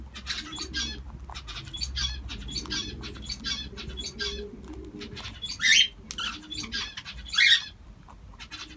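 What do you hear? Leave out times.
Aviary birds, a cockatiel among them, chirping in quick runs, with a few sharp rising whistles and low cooing calls throughout.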